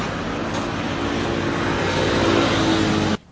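Street traffic: a motor vehicle running close by, heard as a steady wash of engine and road noise that ends in an abrupt cut.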